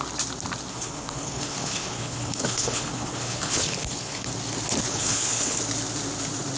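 Swarm of wild giant honey bees buzzing around their disturbed nest, a low steady hum, the bees agitated by the harvest. Sharp knocks and rustles of the camera being handled, the loudest about three and a half and four and a half seconds in.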